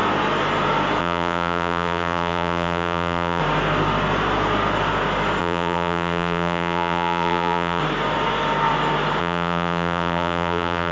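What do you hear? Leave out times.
Kubota MX5400 tractor's four-cylinder diesel engine running steadily under load while the tractor drives across a dirt floor, grading it with a rear blade.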